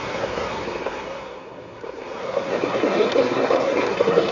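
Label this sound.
scuba bubbles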